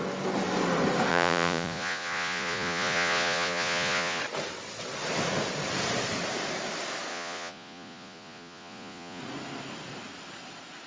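New-shape Land Rover Defender splashing through muddy puddles: a loud rushing of spray and tyres in water over a low engine note. It cuts off sharply about seven and a half seconds in to a quieter sound of the vehicle crawling over mud.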